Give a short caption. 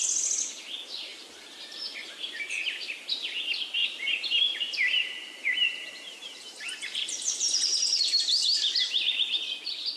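A songbird singing.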